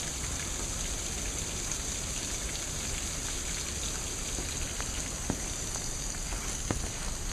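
Water spouting out of a retaining wall and splashing down, a steady hiss with a few sharp drips in the second half. The water is forced out of the wall by ground soaked in typhoon rain.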